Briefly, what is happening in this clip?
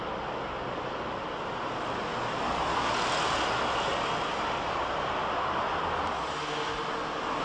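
Road traffic: cars passing one after another.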